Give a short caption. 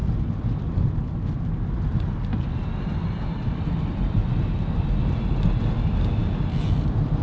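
Steady wind rush and road rumble picked up by a camera on a moving bicycle on a rough chip-seal road.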